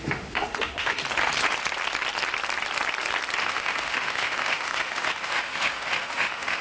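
Crowd applauding: a few scattered claps that build within about a second into steady, dense applause.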